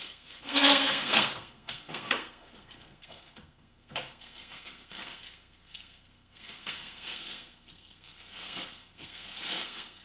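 Clear plastic wrapping on a roll of seamless backdrop paper rustling and crinkling as it is pulled and handled, in irregular bursts with a few small clicks; the loudest stretch comes about half a second in.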